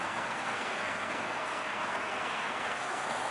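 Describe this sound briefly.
Amtrak Auto Train's bilevel Superliner passenger cars rolling past: a steady rumble and rush of steel wheels on rail, broken by a few sharp clicks.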